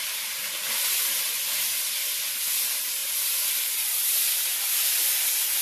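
Small fish frying in hot oil in an iron kadai: a steady, loud sizzling hiss.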